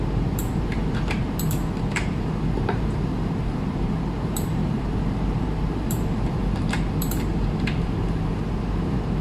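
Computer mouse and keyboard clicks, about a dozen scattered sharp clicks with some in quick pairs, over a steady low hum.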